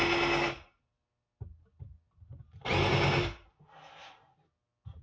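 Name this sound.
drill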